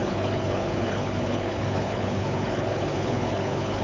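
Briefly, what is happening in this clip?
Alstom Metropolis C751A metro train running, its IGBT-VVVF (Alstom ONIX) traction motors and inverter giving a steady hum of several held tones over a low rumble, with no rise or fall in pitch.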